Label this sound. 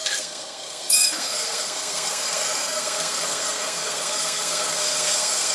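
bandsaw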